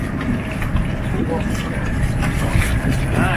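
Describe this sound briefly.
A boat engine running with wind and water noise.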